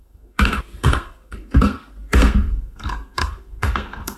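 Computer keyboard keystrokes: a string of about a dozen irregular key presses starting about half a second in, entering a dimension value.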